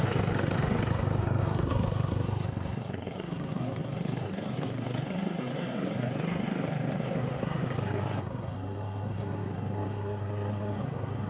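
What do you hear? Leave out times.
Gas walk-behind push lawn mower engine running steadily while cutting grass, its level and tone shifting abruptly a few times.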